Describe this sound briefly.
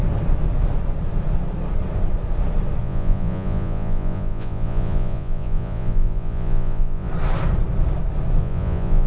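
Heavy truck driving: the diesel engine and road noise make a steady low rumble.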